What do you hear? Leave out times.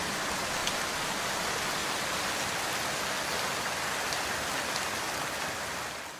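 Steady hiss of car tyres on rain-wet asphalt while driving, with no engine note standing out.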